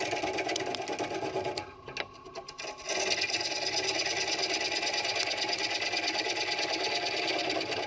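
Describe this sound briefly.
Woodturning gouge cutting the inside of a spinning wooden bowl on a lathe, a continuous scraping hiss of the cut.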